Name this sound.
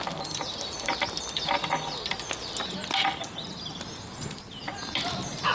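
wood fire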